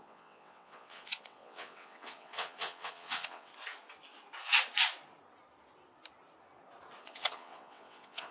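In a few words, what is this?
knocks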